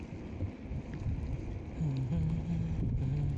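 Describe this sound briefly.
Wind buffeting the microphone of a moving bicycle, over the rumble and small rattles of its tyres rolling across stone setts.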